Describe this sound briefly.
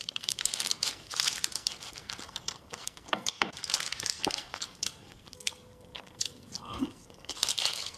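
Close-miked eating of a thick, soft chocolate lava cake: a metal spoon scooping into the cake, chewing, and the parchment paper lining crinkling in short bursts.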